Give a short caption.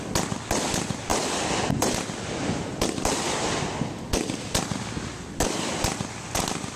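Consumer firework cakes of 200 and 500 grams, fused together on a finale board, firing in rapid succession.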